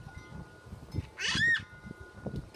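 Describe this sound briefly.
Plastic toys knocking and clattering as they are handled.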